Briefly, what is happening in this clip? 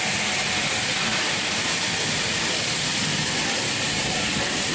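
Steady hiss of steam escaping at the cylinders of Southern Railway Battle of Britain class steam locomotive 34081 '92 Squadron' as it moves slowly past with its coaches.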